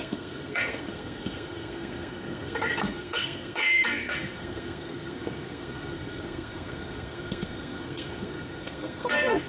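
Wooden spatula stirring sliced green onions in a stainless steel pot, with scattered knocks and clinks against the pot, bunched together about three to four seconds in.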